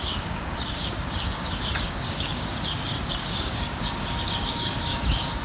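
Small birds chirping, many short high calls repeating over a low, steady outdoor rumble.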